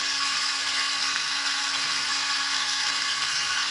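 X-Acto electric pencil sharpener's motor running steadily with a pencil held in its port: an even motor whine over the hiss of the blades grinding the pencil, a really irritating sound.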